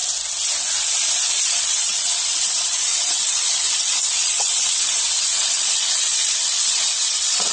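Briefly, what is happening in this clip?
Onion-tomato masala sizzling steadily in hot oil in a kadai, stirred now and then with a spatula.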